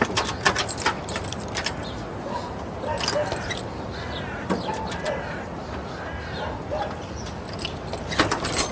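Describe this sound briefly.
Footsteps and rustling, with faint bird chirps in the background.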